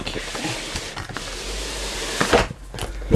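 Cardboard handling: a graphics card's retail box being tipped and its black inner box slid out, with rustling and scraping, then two thumps about a second apart near the end.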